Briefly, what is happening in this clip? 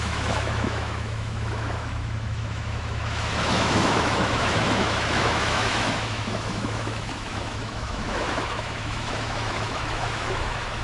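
Small sea waves washing onto a sandy beach.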